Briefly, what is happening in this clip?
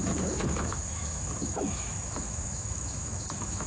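Insects chirring steadily, with scattered light clicks and rustles as the Oru Lake folding kayak's plastic hull panels and strap buckles are pushed together and fastened.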